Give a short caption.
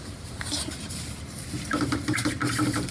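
Painting supplies being handled: a paintbrush set down and moved about, making faint scattered clicks.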